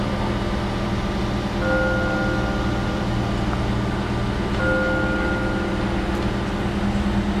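Crane engine running steadily under load. A steady high tone sounds for about a second and a half every three seconds or so.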